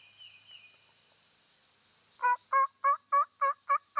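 Turkey mouth call (diaphragm call) blown as a hen yelp series to lure a gobbler: a run of about seven short, evenly spaced, two-toned yelps, about three a second, starting a bit over two seconds in.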